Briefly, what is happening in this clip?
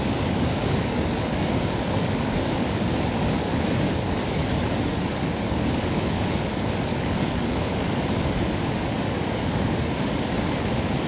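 Water rushing steadily through the sluices of a river lock's steel mitre gates as the lock chamber empties, churning white below the gates; a loud, even roar of water without a break.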